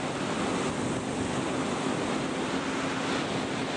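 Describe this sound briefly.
Steady rush of airflow over the microphone of a Sky Surfer FPV glider in flight, with the even hum of its electric pusher motor and propeller running at constant throttle underneath.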